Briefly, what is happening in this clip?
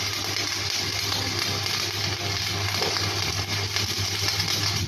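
Stick (shielded metal arc) welding: the arc of a coated electrode burning on a steel plate, crackling and hissing steadily, with a steady low hum underneath.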